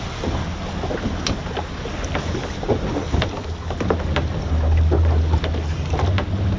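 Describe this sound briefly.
Boat's engine running at low speed as it turns and closes in slowly, a steady low hum under wind buffeting the microphone.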